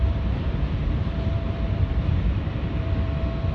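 R160 subway train running at speed on elevated track, heard from inside the front car: a steady rumble of wheels on rail with a faint steady tone above it.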